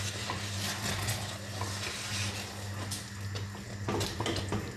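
Wooden spoon stirring thick mashed potato in a stainless steel saucepan: soft, irregular scraping, with a sharper knock near the end.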